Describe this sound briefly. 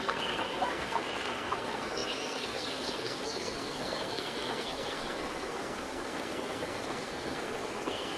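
Steady rain falling, a dense even hiss of water.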